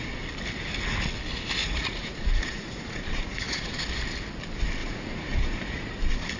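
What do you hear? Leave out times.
Footsteps walking at a steady pace through dry leaf litter and brush.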